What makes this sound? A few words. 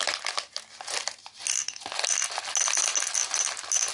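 candy wrapper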